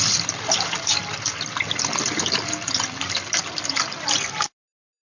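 Water from a homemade plastic-bottle fountain pouring out of two bottle spouts and splashing and trickling into a shallow tray of pebbles and water. It cuts off suddenly about a second before the end.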